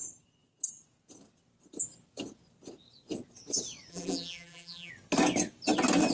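Metal clinks and rattles as the corroded blade bolts and cutting blade of a Honda HRC216 mower are worked loose and pulled off the spindle hub. There are sharp clicks in the first two seconds, a run of short falling squeaks in the middle, and a longer scraping rattle near the end.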